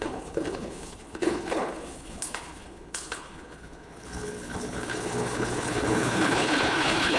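Personal bullet-style blender: clicks and knocks as the inverted cup is pressed and locked onto the motor base. About halfway through, the motor starts and runs up, growing louder for a few seconds and then running steadily as it blends cream with mozzarella cubes.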